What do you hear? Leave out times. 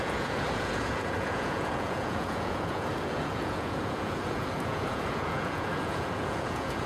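Steady rumble and hiss of a standing passenger train.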